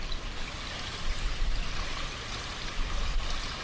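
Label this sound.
river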